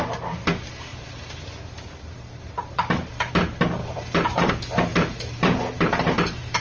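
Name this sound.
frying pan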